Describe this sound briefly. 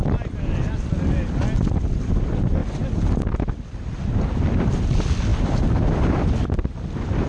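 Wind buffeting a raft-mounted camera's microphone in uneven gusts, over the steady rush of fast river water around an inflatable raft.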